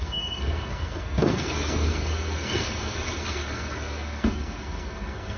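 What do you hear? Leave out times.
Cardboard boxes being handled on a roller conveyor over a steady low rumble of warehouse noise, with a few sharp knocks as boxes are set down and pushed.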